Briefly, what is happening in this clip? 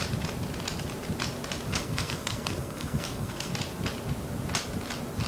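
A ZhanChi 3x3 speedcube turned rapidly by hand, a quick irregular clatter of plastic layer clicks as the cube is scrambled for the next attempt.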